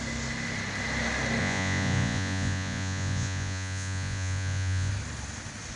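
A low, steady motor hum, like a vehicle engine running, that fades out about five seconds in.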